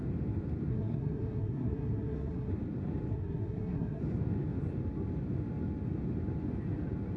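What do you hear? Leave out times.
Steady cabin noise inside a Boeing 787 in flight, heard from a window seat over the wing.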